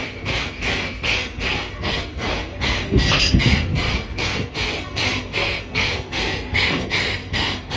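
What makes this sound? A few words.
steam locomotive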